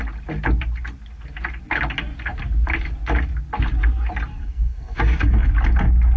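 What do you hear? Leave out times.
Irregular knocks, clunks and rattles of oars and a rowing shell's fittings as a crew steps in and sets their oars from a wooden dock, over a steady low rumble on the boat-mounted microphone.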